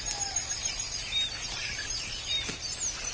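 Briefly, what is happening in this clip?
Small birds chirping again and again and domestic fowl clucking, over a steady low rumble.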